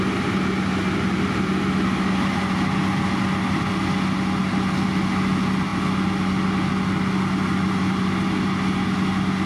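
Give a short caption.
Heavy road-construction machinery's diesel engine running at a steady speed, with an even hum that does not change.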